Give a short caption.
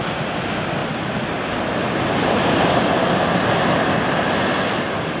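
Ocean surf breaking on a sandy beach.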